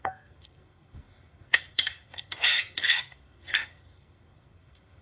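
A metal spoon clinks once against a stone mortar, then scrapes it four or five times, scooping out pounded garlic.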